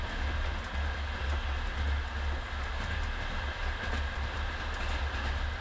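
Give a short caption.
Old compartment sleeping car of a Russian passenger train running along the line, heard from inside the compartment. A steady low rumble of wheels on rails is mixed with scattered faint clicks and rattles and a thin steady whine.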